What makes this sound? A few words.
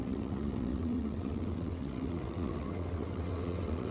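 race car engine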